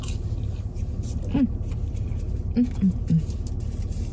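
Steady low hum inside a car, broken by one short low voice-like sound about one and a half seconds in and three more near the end, each a little lower in pitch than the one before.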